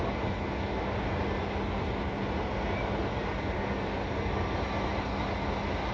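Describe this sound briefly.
Steady drone of a river vessel's engine heard from on board, with a constant low hum under an even wash of noise.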